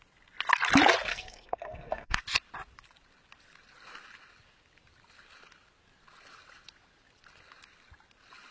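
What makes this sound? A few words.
scuba bubbles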